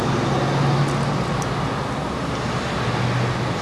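Car cabin noise while driving: a steady hum of engine and road noise with a low drone, heard from inside the car.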